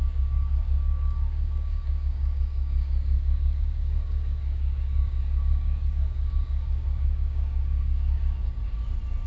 Keelung, Taiwan - Bisha Fishing Harbor
Fishing boats, Traveling through, Sony PCM D50 + Soundman OKM II
基隆市 (Keelung City), 中華民國, June 2012